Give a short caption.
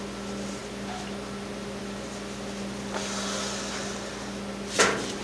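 Steady low electrical hum.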